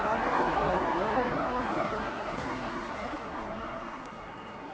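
Road traffic going by, a vehicle passing that swells about a second in and then slowly fades.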